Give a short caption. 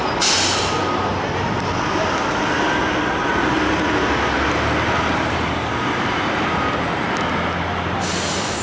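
A fire engine backing up.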